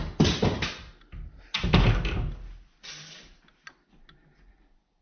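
Door on freshly lubricated hinge pins swung back and forth twice, with swishes and light knocks and no squeak from the hinges. A short hiss follows, then a few faint clicks.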